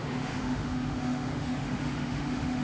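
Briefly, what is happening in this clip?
Krone Big X600 forage harvester chopping maize alongside a tractor pulling a silage trailer: a steady machine drone that grows louder as they approach.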